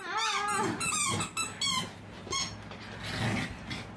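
A bichon frise giving a run of short, high-pitched yips and whines during rough play, most of them in the first half.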